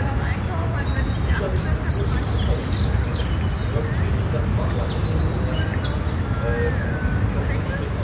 Isebek-Kanal, Kaiser-Friedrich-Ufer, Hamburg, Deutschland - canal ambience
Isebek-Grünzug, green stripe along Isebek canal, late morning in spring, ambience /w birds, siren, someone making a phone call, remote traffic, two paddlers, pedestrians
(Sony PCM D50, Primo EM172)
22 April 2022, 11:20